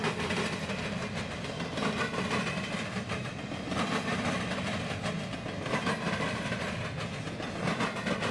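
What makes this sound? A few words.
freight train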